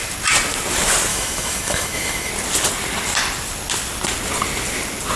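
Canvas tractor-cab tarp being pressed and fitted by hand onto its frame: a few light clicks and soft rustles. The loudest click comes about a third of half a second in.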